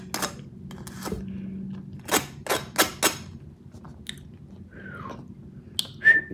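Eating sounds from a child taking cream off a spoon: a series of sharp mouth smacks and clicks, several close together around the middle. About five seconds in comes a short falling whistle, then a higher held whistle that drops away at the end.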